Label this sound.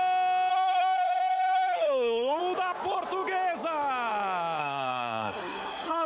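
commentator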